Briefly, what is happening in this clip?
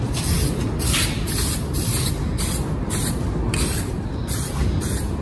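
Aerosol spray paint cans hissing in many short bursts, one after another, as paint is sprayed onto a steel frame; two cans are at work.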